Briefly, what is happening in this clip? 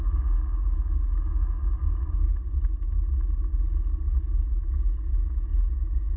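Steady wind rumble on the microphone of a bike-mounted camera while riding a bicycle along a paved road, with tyre and road noise underneath and a few light clicks.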